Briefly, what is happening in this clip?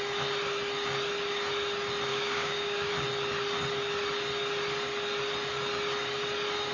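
Handheld electric mixer running at a steady speed, its beaters whipping liquid cake batter in a glass bowl, with a constant motor whine.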